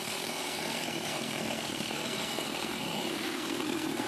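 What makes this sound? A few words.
chainsaw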